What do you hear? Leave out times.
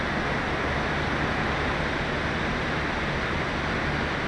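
Steady rushing wind noise from airflow over the onboard camera microphone of an FPV radio-controlled glider in flight.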